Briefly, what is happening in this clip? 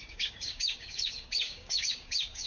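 American robin singing.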